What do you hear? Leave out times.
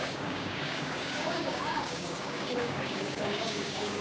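Restaurant dining-room ambience: a steady hiss of room noise with faint, distant voices talking.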